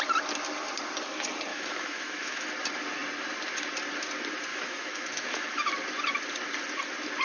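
Scattered light clicks and rustles of hands handling a desk frame's motor cable and small metal and plastic parts, with a few faint short high squeaks over a faint steady hum.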